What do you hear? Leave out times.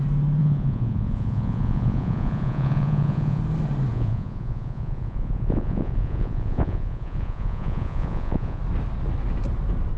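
2022 Kia Cerato's petrol engine and tyre noise heard from inside the cabin as the car pulls away and gathers speed.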